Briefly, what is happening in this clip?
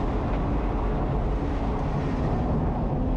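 Car engine and tyre-road noise heard from inside the cabin while driving, the engine note rising and falling several times as the car speeds up and eases off along the curves.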